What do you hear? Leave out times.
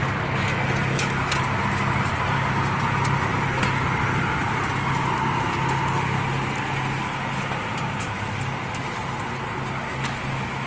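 A machine running with a steady low hum, with scattered faint clicks over it.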